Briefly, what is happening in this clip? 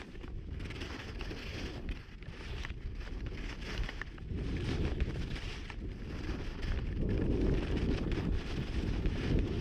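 Wind rushing over the microphone and skis scraping and carving across packed snow during a fast downhill run, with the hiss swelling and easing from turn to turn.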